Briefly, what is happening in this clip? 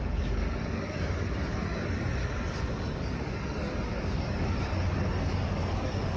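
City street traffic: a steady mix of vehicles running.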